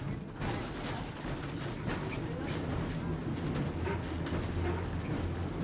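Vintage electric streetcar, a 1928–29 Porto-built Brill-type car, running along the track, heard from inside its wooden body. A low hum grows louder and steadier about halfway through, over a run of knocks and rattles.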